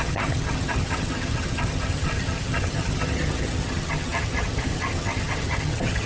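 Small paintbrush dabbing acrylic paint onto a hardboard panel: a run of short, irregular scratchy taps over a low steady hum.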